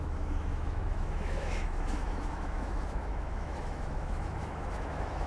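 Steady low rumble of distant road traffic in a town, with no sudden sounds standing out.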